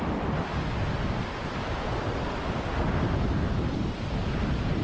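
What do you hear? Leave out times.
Fast river rushing through whitewater rapids over rocks, a steady dense wash of water noise, with wind gusting on the microphone.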